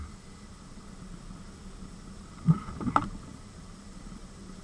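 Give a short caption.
Steady airflow noise and a low hum on a camera mounted to a hang glider in flight, with a few short knocks.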